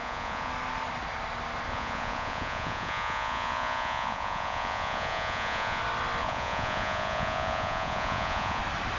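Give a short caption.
BMW R 1250 GS Adventure's boxer-twin engine pulling at highway speed, its note climbing slowly as the bike accelerates, over a steady rush of wind and road noise.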